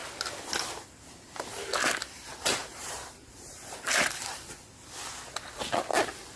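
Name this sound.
handling noise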